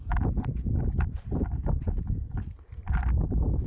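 Wind buffeting a phone microphone in a loud, uneven rumble, with footsteps crunching on gritty sand and rock as people climb a slope.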